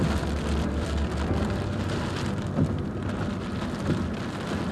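Heavy rain drumming on a car's windscreen and roof, heard from inside the cabin, over the steady low rumble of the car driving on a wet road.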